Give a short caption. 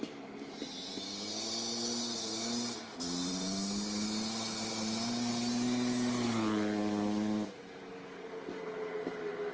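Suzuki LT500R Quadzilla's 500cc two-stroke single through an FMF Fatty pipe and Powercore silencer.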